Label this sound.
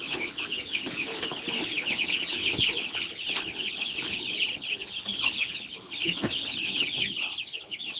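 chick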